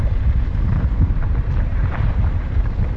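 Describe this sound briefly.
Bicycle tyres rolling over a gravel road, heard as a steady crunching rumble with scattered knocks, under heavy wind buffeting on the microphone.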